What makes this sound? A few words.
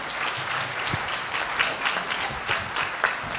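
applause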